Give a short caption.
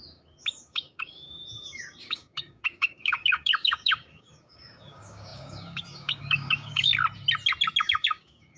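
Striated grassbird (cica koreng) singing.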